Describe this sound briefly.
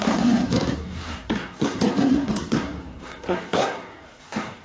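Large corrugated cardboard box being torn open by hand: its flaps are ripped and pulled back, with irregular tearing and thumps of the cardboard.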